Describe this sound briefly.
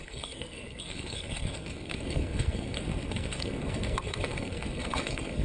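Mountain bike riding fast down a dirt singletrack, heard from a camera mounted on the bike: a steady rumble of the tyres over the ground with sharp clacks and knocks from the bike over bumps and roots.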